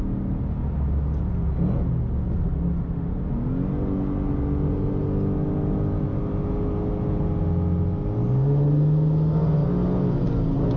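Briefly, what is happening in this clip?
Ford Mustang Dark Horse's 5.0-litre V8 pulling at full throttle in a highway roll race.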